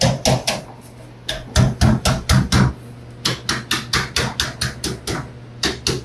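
Hammer tapping along the edge of a sheet-metal panel, light quick taps at about four to five half a second in short runs with brief pauses, folding the edge over against a table edge.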